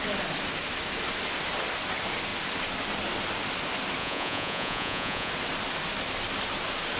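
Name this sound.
stream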